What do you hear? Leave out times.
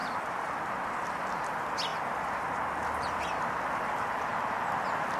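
Steady outdoor background hiss, with a few faint, brief high chirps and ticks scattered over it.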